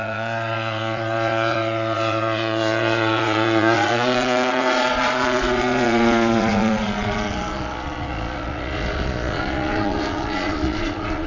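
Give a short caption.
The 50cc engine and propeller of a large-scale Extreme Flight Extra 300 model plane running in flight.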